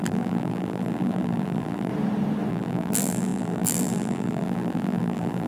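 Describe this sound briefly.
Jewelry laser welding machine humming steadily, with short sharp clicks of the laser firing.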